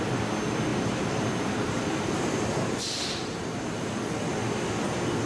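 Mazak Super Turbo X44 CNC laser cutter running: a steady rushing machine noise with a faint high whine, and a short hiss about two and a half seconds in.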